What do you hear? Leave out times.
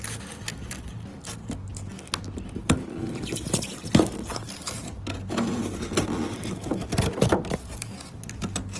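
Thin metal blade scraping and ticking against the spoiler and trunk-lid edge as it is worked along the seam to cut through the spoiler's double-sided mounting tape, in irregular short scrapes and clicks.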